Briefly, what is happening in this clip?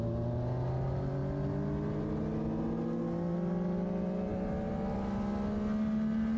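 Motorcycle engine heard from on the bike, pulling up through the revs with rising pitch.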